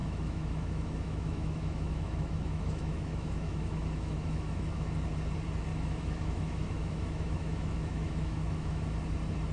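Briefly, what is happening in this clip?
Steady low engine hum of an idling vehicle heard from inside its cab, with a constant low drone and rumble that does not change.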